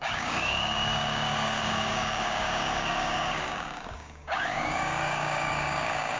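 Electric fillet knife running twice for about three to four seconds each as it skins walleye fillets. Each run starts with a rising whine that settles to a steady pitch. The first winds down about three and a half seconds in before the motor starts again.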